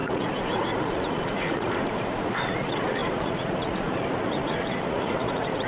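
Small birds chirping faintly in short high calls, in scattered clusters, over a steady outdoor background hiss.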